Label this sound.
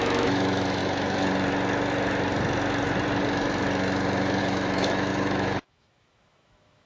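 lawn mower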